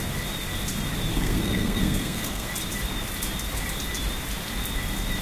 A strong thunder storm passes over the island of Bermuda in the Atlantic Ocean at 4:00am. Ten thunderbolts of varying intensity can be heard against a backdrop of falling rain and singing treefrogs. Useful for tropical sounding rain storm.
deluge, downpour, field-recording, lightning, nature, rain, rain-storm, storm, thor, thunder, thunder-storm, thunderstorm, tree-frogs, tree-frogs-singing, tropical, tropical-thunder, tropical-thunder-storm, weather